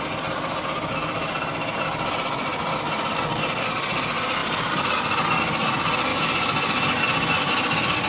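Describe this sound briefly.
Electric motor and gear train of a Gmade GS02F Buffalo radio-controlled scale crawler whining steadily as it drives over a pine-needle-covered slope, with a constant hiss under the whine.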